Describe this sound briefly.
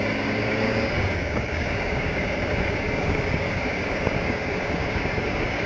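Car engine and road noise while driving, the engine's pitch climbing several times as the car accelerates.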